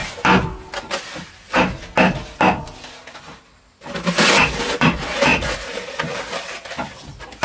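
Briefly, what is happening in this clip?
Hands scraping and spreading a gritty gravel mix over a concrete slab. A series of short, sharp scrapes.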